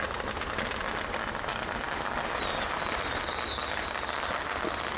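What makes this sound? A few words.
firecrackers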